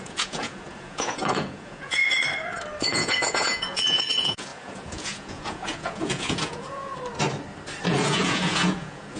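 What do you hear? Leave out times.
Sheet-metal and wire parts of an old gas cooker clinking, knocking and scraping as it is taken apart.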